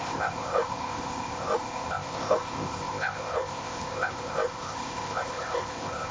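A flock of geese honking, faint, with short calls coming irregularly, one or two each second.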